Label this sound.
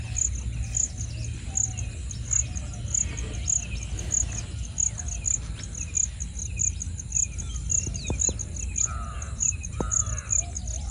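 insect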